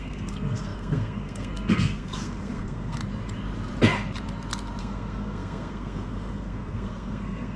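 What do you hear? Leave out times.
Scattered small clicks and scrapes of metal parts as a Shimano SLX baitcasting reel is worked apart by hand.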